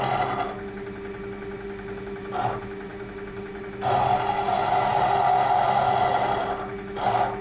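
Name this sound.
milling machine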